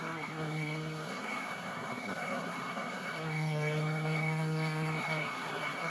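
Royal commercial upright vacuum cleaner running over carpet: a steady rush of air with a high, steady whine from the motor. A low hum fades in and out, and the machine gets a little louder a few seconds in.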